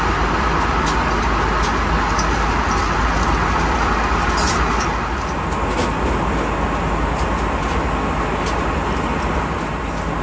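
Steady roar of an Airbus A330 cabin in flight, engine and airflow noise, with a few faint clicks.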